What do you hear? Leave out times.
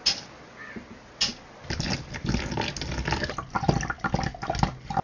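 A run of kitchen preparation sounds: short knocks and clicks as ingredients go into a mixer-grinder jar, and liquid pouring.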